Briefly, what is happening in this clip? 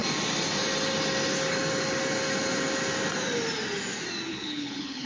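Wet/dry shop vacuum running steadily.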